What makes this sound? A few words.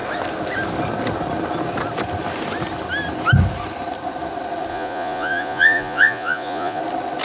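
camera shutter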